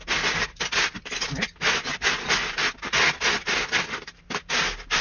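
Loose Lego bricks rattling and scraping against each other and the plastic tub as a hand rummages through them: an irregular, continuous clatter of small clicks, with a couple of brief pauses.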